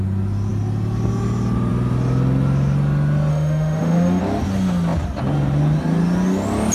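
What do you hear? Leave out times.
Toyota 1JZ-GTE turbocharged straight-six engine heard from inside the car's cabin on a test drive, not yet tuned. It runs steadily, eases off.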